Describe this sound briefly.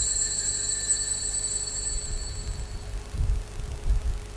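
Altar bells shaken continuously in a steady high-pitched ringing that marks the blessing with the Blessed Sacrament in the monstrance.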